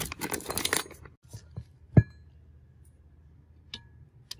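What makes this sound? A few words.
paper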